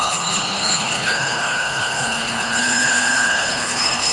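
Motor and propeller whine of an RC foam delta-wing plane in flight, a steady whine whose pitch steps up twice as the throttle changes.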